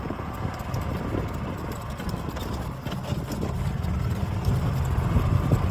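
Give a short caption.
Golf cart driving along a sandy track: a steady low rumble of motor and tyres, with scattered knocks and rattles as it bumps along.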